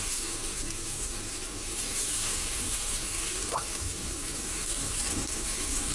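Moong dal chilla batter sizzling steadily in a hot non-stick pan turned down to a low flame, while it is spread out with a spoon. A short, sharp rising squeak comes about three and a half seconds in.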